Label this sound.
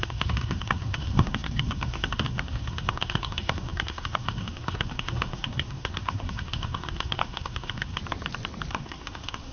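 computer keyboard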